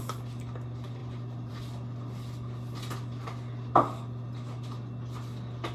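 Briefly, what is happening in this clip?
Dishes and bowls being handled on a kitchen counter.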